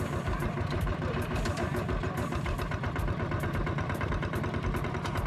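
Kubota ZT155 walking tractor's single-cylinder diesel engine idling, a fast, even chugging.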